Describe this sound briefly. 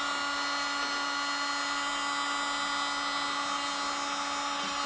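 Electric heat gun blowing steadily, a hiss of air with a motor whine, softening the old decals on a wooden pinball cabinet so they can be scraped off.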